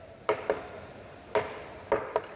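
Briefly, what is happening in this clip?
Large knife chopping ruby fish pieces on a wooden chopping block.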